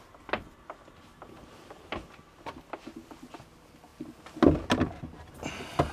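Light clicks and knocks of the plastic-cased water purification unit being handled and set down, with a cluster of louder thumps about four and a half seconds in, another about a second later, and a brief rustle in between.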